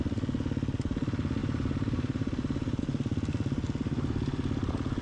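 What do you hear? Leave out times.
GasGas enduro motorcycle engine running steadily while riding a dirt trail, recorded close to the bike.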